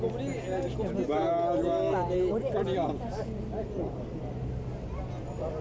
Maastricht, Pays-Bas - Local market
On the main square of Maastricht, there's a local market, essentially with food trucks. Discreet people buy meal in a quiet ambiance.
Maastricht, Netherlands